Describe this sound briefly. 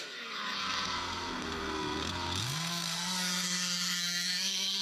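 Small two-stroke gas engine of a 1/5-scale HPI Baja 5B RC buggy, revving hard and dropping back over and over as the throttle is worked.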